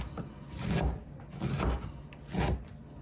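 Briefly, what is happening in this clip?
Chef's knife chopping broccoli florets on a wooden cutting board.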